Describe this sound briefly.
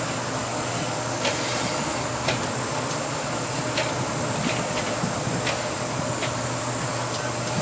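Steady drone of a pilot boat's engines heard from inside the wheelhouse, with a faint steady hum under it. About eight brief sharp ticks come at irregular moments.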